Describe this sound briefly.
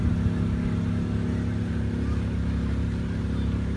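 Motorboat engine running steadily at cruising speed, a constant low drone with a hiss of water and wind over it.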